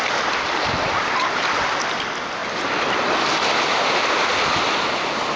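Ocean surf washing onto a sandy beach, one wave swelling and breaking a little past halfway, with wind buffeting the microphone.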